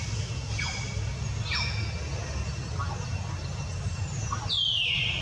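Newborn kittens giving thin, high squeaking mews that fall in pitch, a few short ones and then a louder, longer one about four and a half seconds in, over a steady low rumble.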